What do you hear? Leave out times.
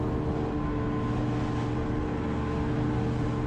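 Motorboat engine running steadily at speed, one unchanging drone, over the rush of water and spray off the hull.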